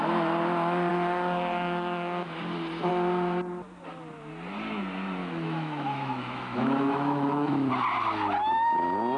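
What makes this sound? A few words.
rally car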